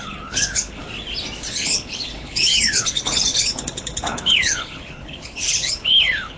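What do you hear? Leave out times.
Small birds chirping busily.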